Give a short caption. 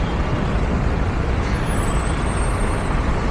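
City street traffic: a steady low rumble of road vehicles.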